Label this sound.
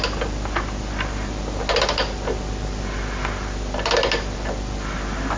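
engine turning tool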